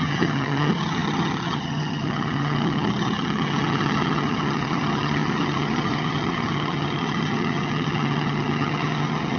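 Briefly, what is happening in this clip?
Kubota M6040SU tractor's four-cylinder diesel engine running steadily as the tractor pushes wet mud with its front blade, with a couple of faint knocks.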